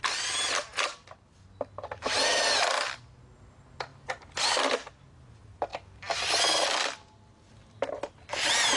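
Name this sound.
power tool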